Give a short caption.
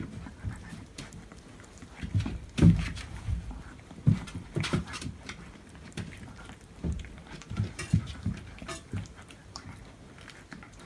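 Siberian husky puppies licking and suckling on a person's fingers: soft, irregular wet smacking and clicking.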